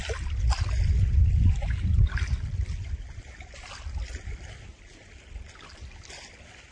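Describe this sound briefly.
Small wavelets lapping on a pebble-and-shell shore.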